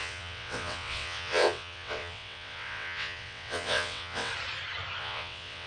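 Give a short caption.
Duck and holy basil stir-fry sizzling steadily in a pan.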